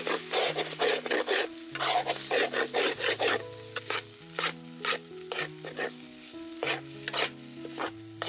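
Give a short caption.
Metal slotted ladle scraping and knocking against a steel wok as rice is stir-fried, over a light sizzle.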